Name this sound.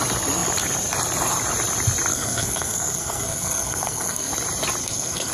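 cooking pan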